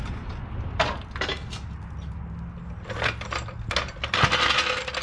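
A steel floor jack being worked and pulled out from under the chassis: a few short bouts of metal rattling and scraping on concrete, over a steady low rumble.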